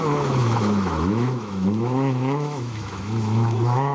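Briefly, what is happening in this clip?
Rally car engines revving hard, the pitch climbing and dropping again and again with gear changes and lifts as cars pass one after another.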